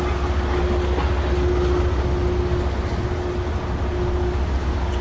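A harbour tugboat's diesel engines running with a steady low rumble as it works alongside a submarine, with a steady hum that fades in and out.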